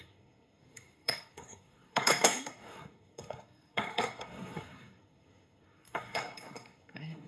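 A small spoon and dishes clattering on a kitchen counter: the spoon clinking against small bowls and containers being handled and set down, in four or five short bursts, the loudest about two seconds in.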